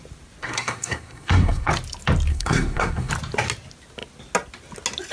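Metal ladle serving beef and turnip stew from a pot onto a plate: wet splashes and plops of broth and chunks landing, with a few clinks of the ladle.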